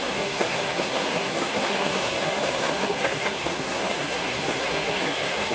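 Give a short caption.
Freight train of open gondola wagons rolling past close by, its wheels clattering steadily over the rails.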